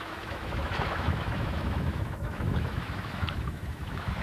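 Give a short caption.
Wind buffeting the camcorder microphone over lake water.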